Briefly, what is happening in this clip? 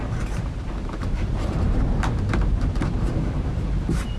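A few scattered light clicks and knocks from hands at work over a low steady rumble.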